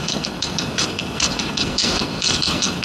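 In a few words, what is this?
clicks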